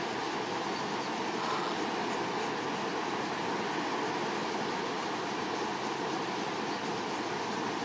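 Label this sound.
ambient noise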